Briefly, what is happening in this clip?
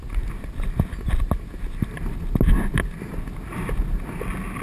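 A horse cantering on turf, heard from the saddle: hoofbeats thud in a steady stride rhythm and jolt the mounted camera, under wind rushing over the microphone.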